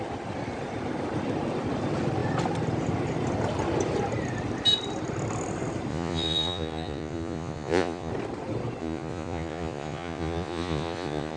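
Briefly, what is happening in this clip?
Busy street-market ambience.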